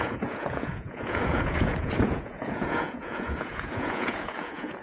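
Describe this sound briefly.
Trek Top Fuel 8 mountain bike rolling fast down a dirt singletrack, the tyres running over dirt and roots with scattered knocks and rattles from the bike.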